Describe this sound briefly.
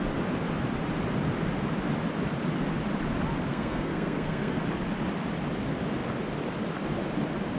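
Steady rushing of a mountain trout stream.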